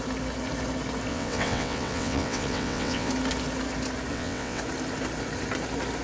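Thick curry masala simmering in a pot, bubbling and sizzling softly with small scattered pops as it starts to boil, stirred with a wooden spoon.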